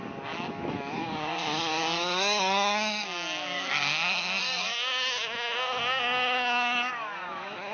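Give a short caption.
Small engine of a radio-controlled off-road buggy revving hard and easing off over and over as it races, its buzzing pitch rising and falling.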